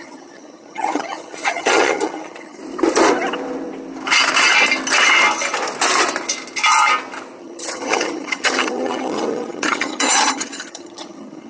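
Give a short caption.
Scrap metal being unloaded by hand from a trailer: repeated clanks, bangs and scraping as metal chairs, grills and other junk are dragged off the trailer bed and dropped onto the pile, in irregular bursts.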